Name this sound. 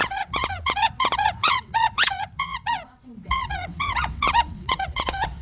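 squeak toy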